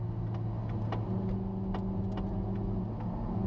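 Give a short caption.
Alfa Romeo 4C's turbocharged four-cylinder engine heard from inside the cabin at speed on track, repeatedly revving up through the gears and dropping back in pitch at gear changes and under braking.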